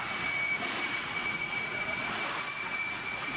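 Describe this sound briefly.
Steady machine-like drone.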